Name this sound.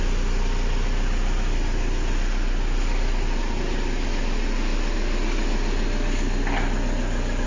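truck engine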